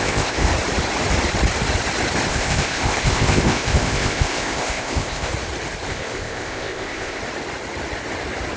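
Wind blowing through the trees, a steady rushing rustle of leaves that swells about three seconds in and then eases, with low buffets of wind on the microphone.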